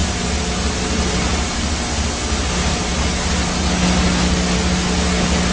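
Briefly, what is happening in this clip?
Steady helicopter cabin noise: the turbine and rotor running, a constant loud rushing with a rapid low pulsing underneath.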